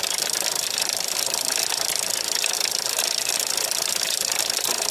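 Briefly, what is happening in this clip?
Bicycle rolling along a rough tarmac lane: a fast, steady rattle of small clicks over a high hiss.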